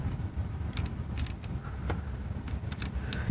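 Screwdriver and screw clicking and scraping against a plastic speaker mounting plate as the screw is worked in: a scatter of small sharp clicks, the loudest with a low knock about three and a half seconds in, over a steady low rumble.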